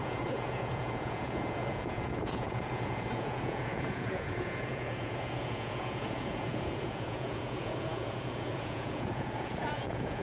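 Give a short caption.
Steady low mechanical hum from the food truck, such as its generator, running without a break, with a few faint knocks and distant voices.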